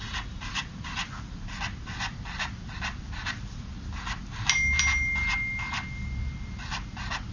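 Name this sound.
marker pen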